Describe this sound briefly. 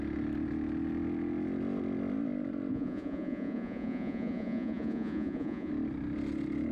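An engine running steadily.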